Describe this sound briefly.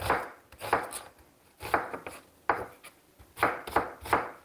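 Chef's knife chopping a white onion on a wooden cutting board.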